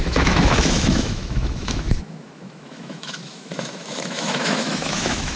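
Mountain bike riding a loose dirt trail: tyre noise over dirt and leaf litter with rattling clicks from the bike and a low rumble, then a sharp knock about two seconds in, after which it goes quieter and the rumble drops away before the tyre noise builds again.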